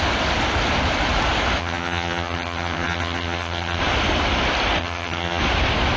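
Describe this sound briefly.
River water running steadily over a shallow, rocky shoal, with a low rumble underneath.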